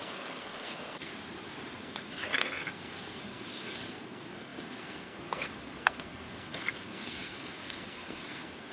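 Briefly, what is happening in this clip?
Mushrooms sizzling as they fry in a pan over a wood fire, with occasional clicks of the spatula against the pan.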